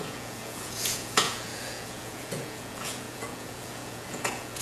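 Metal utensil stirring a crumbly oat and melted-butter topping in a glass mixing bowl: irregular clinks and scrapes against the glass, the sharpest about one and a half seconds in.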